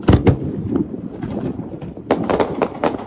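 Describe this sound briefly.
Fireworks display: repeated sharp bangs of shells going off, irregular and sometimes in quick clusters, over a low rumble.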